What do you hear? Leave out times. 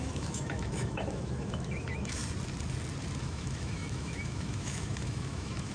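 Scattered metal clinks of a hinged wire grill basket being handled over a charcoal fire pit, over a steady low hum.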